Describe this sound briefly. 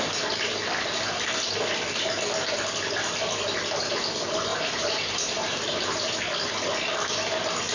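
Small fountain in a miniature water garden, water trickling and splashing steadily into a pool, with many small drips and splashes.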